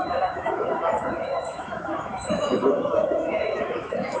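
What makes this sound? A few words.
cough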